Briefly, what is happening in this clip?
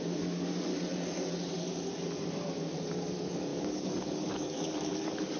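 Racing car engines running loud at close range as hill-climb cars go past the roadside one after another.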